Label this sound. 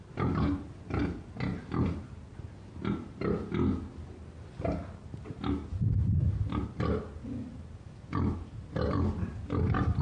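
pig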